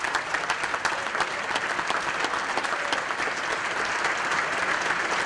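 Audience applauding, steady dense clapping.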